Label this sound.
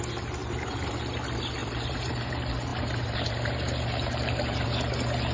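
fountain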